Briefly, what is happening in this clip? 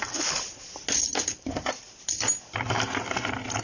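Gold-plated copper CPU heat-spreader lids clinking and clattering against each other as they are scooped up by hand from a loose pile, in sharp, irregular metallic clinks.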